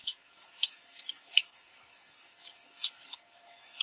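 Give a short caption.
Computer keyboard keys clicking faintly and unevenly as a command is typed, about a dozen key presses.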